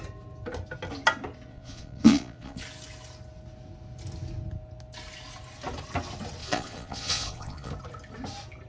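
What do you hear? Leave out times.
Water poured in uneven splashes and trickles from a stainless steel pot into a tall glass beaker in a sink, with granulated gold–silver inquart alloy scraped and rinsed in by hand.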